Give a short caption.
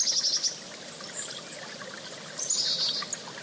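A creek running steadily, with a chickadee calling over it.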